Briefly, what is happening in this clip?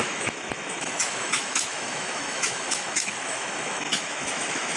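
Wood and plant stems crackling and snapping: a steady run of irregular sharp cracks over a constant hiss.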